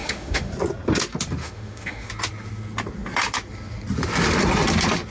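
Knocks and clatter of equipment and cases being shifted about on a van's metal floor, with a scraping rustle about four seconds in and a steady low hum in the middle.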